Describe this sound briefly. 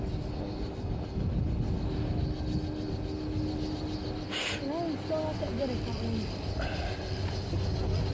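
Ride on the Falcon SuperChair chairlift.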